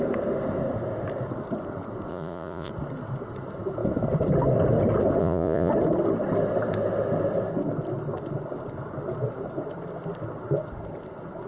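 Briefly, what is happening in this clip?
Scuba diver's regulator breathing heard underwater.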